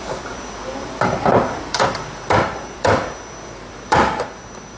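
Six sharp knocks on a tabletop, irregularly spaced about half a second to a second apart, starting about a second in, as items are handled and pressed on the table.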